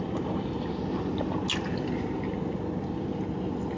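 A man sipping and swallowing a cold lemonade from a foam cup, with one short sharp mouth click about two seconds in, over a steady low hum.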